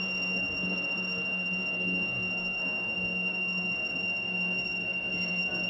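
Homebuilt 12-volt switching power supply under heavy load of over 100 amps: its cooling fans running with a steady high-pitched beep tone over them and a low hum that comes and goes. The beep, which started as the load was brought up, is one the builder chooses to ignore; the voltage is sagging under the load.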